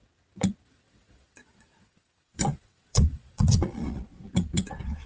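Computer keyboard and mouse clicks: a single click about half a second in, then a run of keystrokes and clicks from about two and a half seconds on.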